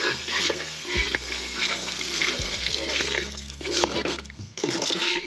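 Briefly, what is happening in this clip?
Water pouring and splashing into a plastic basin as a whole fish is rinsed by hand, in several gushes with short breaks.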